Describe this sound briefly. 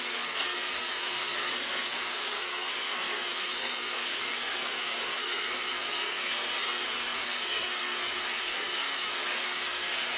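Vacuum-forming equipment running: a steady rushing air hiss from its motor.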